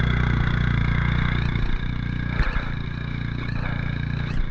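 Honda Dio scooter's small single-cylinder engine running steadily, with a few short knocks and rattles scattered through.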